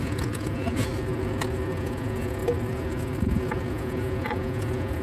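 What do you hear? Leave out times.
Small clicks and taps from handling a paintbrush and a forged rebar piece while painting at a workbench.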